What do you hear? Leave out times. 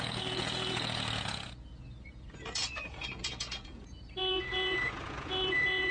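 Heavy truck sound.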